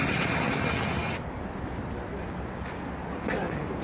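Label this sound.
tennis racket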